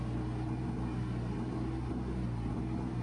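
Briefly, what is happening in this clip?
JCB backhoe loader's diesel engine working under load as the front loader bucket pushes loose soil and rocks.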